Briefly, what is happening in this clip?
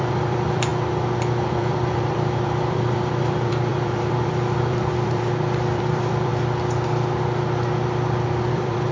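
Steady hum of a laminar flow hood's blower fan running, with a few faint clicks as plastic centrifuge tubes and their screw caps are handled.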